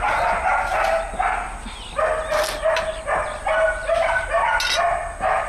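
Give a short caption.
An animal calling in long runs of quick, pulsed cries, broken by short pauses.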